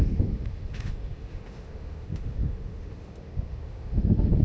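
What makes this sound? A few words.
wind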